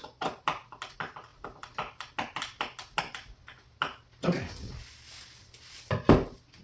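Quick run of light clicks and taps, about five a second, from screws and hand tools being worked into flat-pack nightstand panels, then two heavier wooden knocks as parts are handled, the second the loudest.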